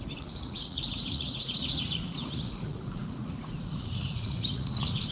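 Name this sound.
songbird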